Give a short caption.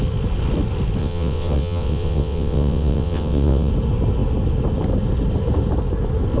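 Wind noise on the microphone of a handlebar-mounted camera on a road bike going downhill: a steady, loud rumble, with scattered light clicks.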